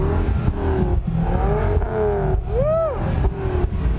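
Ford Focus ST's turbocharged five-cylinder engine being revved while parked, its pitch rising and falling several times. The sharpest blip comes about three seconds in, over a steady low rumble.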